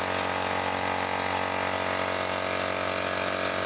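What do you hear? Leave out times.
Compressed-air paint spray gun hissing steadily over the even hum of its air compressor.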